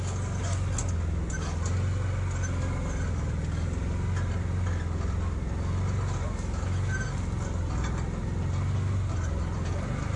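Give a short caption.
Side-by-side UTV's engine running steadily as it drives along a rough trail: an even low drone with scattered light clicks.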